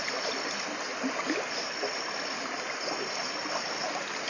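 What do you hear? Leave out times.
Shallow stream running steadily over a flat rock bed, water rushing and babbling through small riffles.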